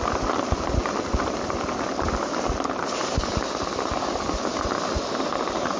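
Steak searing in a hot frying pan, sizzling steadily with constant crackling and spitting. It is turned over with metal tongs partway through, and a sharp tap comes about three and a half seconds in.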